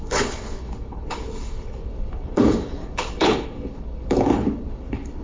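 A few scattered knocks and taps, the loudest about two and a half seconds in, with a quick pair of lighter ones soon after, over quiet room tone.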